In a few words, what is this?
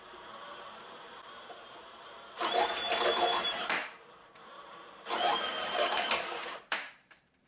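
cordless drill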